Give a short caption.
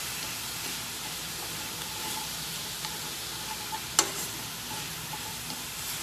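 Minced meat and diced onion sizzling steadily in hot oil in a stainless steel skillet while being stir-fried. Chopsticks click against the pan a few times.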